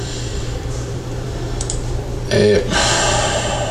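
A brief, loud vocal sound from a person close to the microphone, about two seconds in, followed by a breathy hiss lasting a little over a second. Faint computer clicking sits underneath.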